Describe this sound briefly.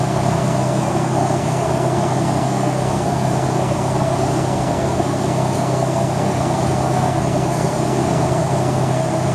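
A machine running steadily: a loud, even motor hum with a rushing of air over it, unchanging throughout.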